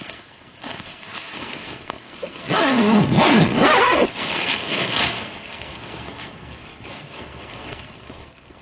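Sleeping-bag zipper being pulled closed, its rasp rising and falling in pitch with the speed of the pull, loudest about two and a half to four seconds in, with quieter rustling of the bag after.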